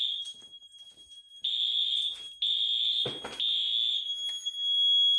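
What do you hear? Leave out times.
Fire alarm system in alarm, set off by a System Sensor i3 smoke detector: Wheelock AS horn-strobes sound in groups of three blasts with a pause between, three groups in all, over a steady high-pitched beep.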